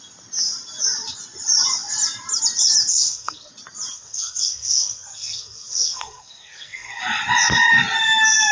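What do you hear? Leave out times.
Birds calling.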